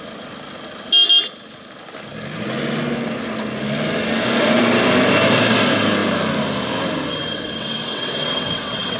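A short, loud car-horn beep about a second in. Then SUV engines build up and run under load as a Toyota Fortuner tows a Tata Safari Storme out of deep ruts on a recovery strap, loudest about halfway through and easing slightly after.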